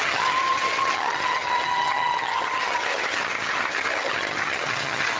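An audience applauding in a hall, steady clapping after a speech ends. A held high tone rises over the clapping for a couple of seconds near the start.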